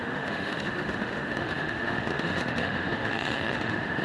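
H-IIA rocket's LE-7A main engine and solid rocket boosters in ascent, a steady, even rushing noise with no breaks.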